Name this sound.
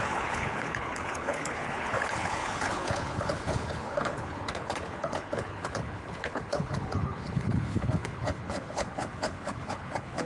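hand tools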